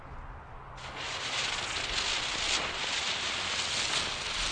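Ground spinner firework hissing as it burns and spins on concrete. The sharp, steady hiss of sparks starts suddenly about a second in and holds loud.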